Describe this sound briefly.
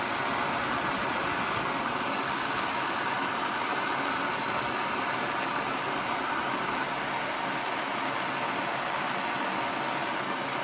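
Handheld gas torch hissing steadily as its blue flame heats an aluminium tube at the bend to soften it for bending.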